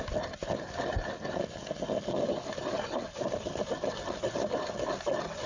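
Wooden pestle pounding and grinding a damp almond and poppy-seed paste in a clay mortar, in quick steady strokes of about four a second.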